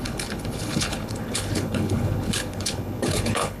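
A hand brayer rolled over a paper tag and then set down on the craft table: a scatter of light, irregular clicks and taps, with a cluster of them near the end.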